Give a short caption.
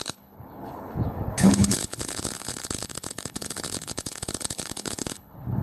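Wire-feed welder arc crackling as a steel angle-iron bracket foot is welded, in three runs.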